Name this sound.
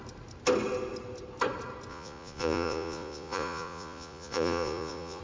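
clock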